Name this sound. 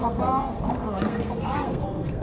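voices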